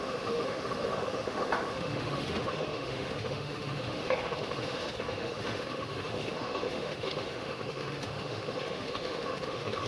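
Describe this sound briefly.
Beef curry simmering and bubbling in an aluminium pot as a wooden spoon stirs it, with a few light knocks of the spoon against the pot.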